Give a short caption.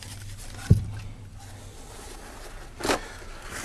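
A few soft swishes of a cloth rubbing over wood as glue squeeze-out is wiped off a soundboard rib.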